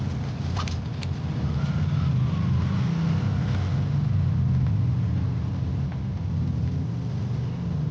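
Car engine and road rumble heard from inside the cabin as the car drives slowly along a narrow street; a few short clicks about half a second in and again near the end.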